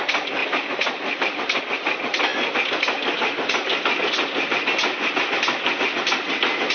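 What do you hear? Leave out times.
GWR 1366-class pannier tank locomotive 1369 working along the line, heard from its footplate: a fast, even beat of exhaust and wheel-on-rail clatter.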